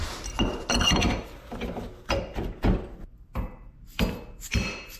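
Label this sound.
hammering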